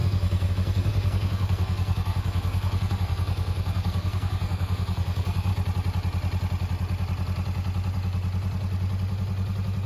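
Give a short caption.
Honda 400X motorcycle's 399 cc parallel-twin engine idling steadily.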